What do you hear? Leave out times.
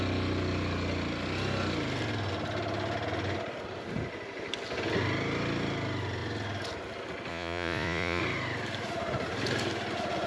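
Heavily loaded motorcycle engine revving up and down repeatedly as the bike works its way over a rough, rutted climb, with the engine note dropping briefly a few times.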